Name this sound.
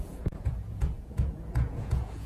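thumping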